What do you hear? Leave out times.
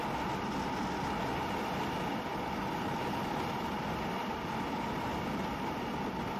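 Suzuki SV650N motorcycle's V-twin engine running steadily at road speed, with steady wind rush over the bike.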